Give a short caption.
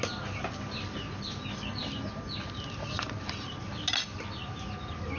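Kitchen knife cutting broccoli on a wooden chopping block, with a handful of sharp knocks of the blade on the wood.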